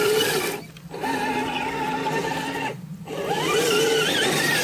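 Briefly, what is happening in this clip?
Scale RC crawler's electric motor and gear train whining as it crawls through muddy water.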